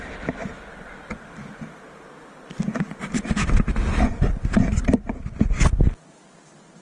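Wind and handling noise on a hand-held camera's microphone as it is carried and swung about: an irregular rumble with many knocks and crackles, easing off for a moment and then coming back loud. It cuts off suddenly about five and a half seconds in, leaving a faint steady hiss.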